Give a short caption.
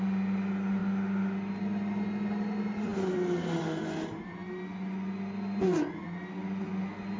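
Electric micro loader's motor whining steadily under operation, its pitch sagging and recovering several times as the machine is driven and worked.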